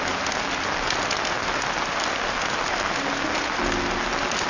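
Steady downpour of heavy rain, with sharp crackles and pops from a freshly lit wood fire of kindling and split firewood.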